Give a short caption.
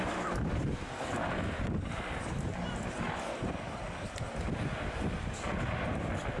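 Rally car engines heard at a distance across a valley, rising and falling as the cars accelerate and lift off along the stage.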